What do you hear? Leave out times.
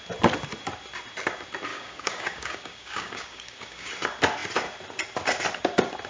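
A cardboard box of Panini Select baseball cards being torn open by hand and its wrapped packs pulled out.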